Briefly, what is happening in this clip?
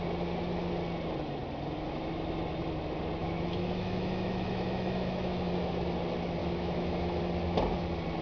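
Mercedes-Benz W203 C200 Kompressor's supercharged four-cylinder engine idling steadily.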